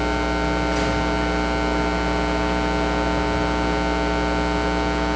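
Steady electrical mains hum in the sound system, a constant low buzz made of several fixed tones.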